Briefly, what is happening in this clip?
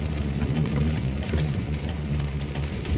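A car driving on rain-wet roads, heard from inside the cabin: a steady low rumble of engine and road noise.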